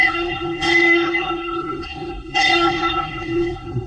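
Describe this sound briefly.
Swinging bronze church bells, cast in 1918 by Ulrich & Weule and tuned e'' and a'', ringing for the evening Angelus and the death knell. The strokes come in a steady, overlapping run.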